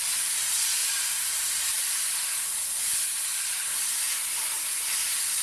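Gravity-feed airbrush with a 0.3 mm needle spraying acrylic primer: a steady hiss of compressed air and paint mist, held without a break.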